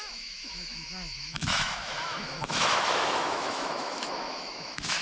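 Fireworks bursting in the sky: three sharp bangs, about one and a half seconds in, a second later, and near the end, the first two each trailing off in a long fading hiss.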